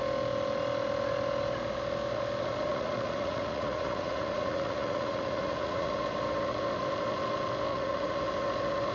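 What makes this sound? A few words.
machine hum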